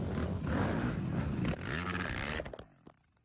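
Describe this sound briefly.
Ford Raptor R's supercharged V8 running loud and revving, its pitch rising and falling.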